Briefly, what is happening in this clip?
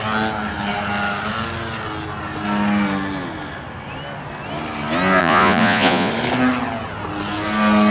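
Electric motor and propeller of a small foam 3D RC plane (Twisted Hobbys Crack Yak) whining as it hovers and manoeuvres. The pitch rises and falls over and over with the throttle, over a thin steady high whine.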